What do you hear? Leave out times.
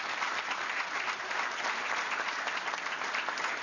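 Audience applauding steadily: a dense, sustained round of hand clapping.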